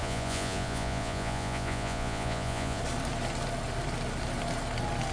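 Steady low kitchen drone as ramen water boils in a stainless steel pot on the hob, with a faint steady hum.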